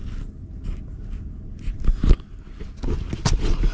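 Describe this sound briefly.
A person crawling over plastic vapour-barrier sheeting in a crawlspace: irregular crinkling and rustling of the plastic with knocks and thuds of knees and hands.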